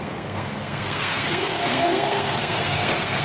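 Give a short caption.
1958 Probat 45-kilo coffee drum roaster running.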